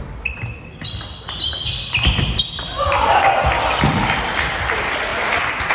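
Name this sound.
table tennis ball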